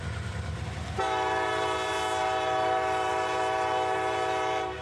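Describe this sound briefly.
Norfolk Southern diesel freight train rumbling, growing steadily louder as it approaches and passes.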